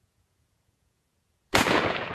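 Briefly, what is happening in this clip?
A single shot from a .308 bolt-action rifle (a Georgia Precision Remington 700), very loud and sharp.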